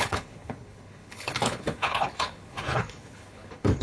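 Light, irregular clicks and knocks of hands handling a small metal-cased preamp, with the sharpest knock near the end.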